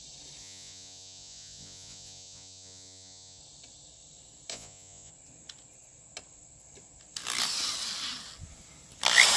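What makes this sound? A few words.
drill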